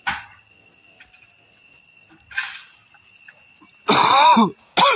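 Crickets chirp faintly and steadily behind a dog's short, soft sniffs. About four seconds in comes a loud, short vocal sound falling in pitch, and a brief second one just after.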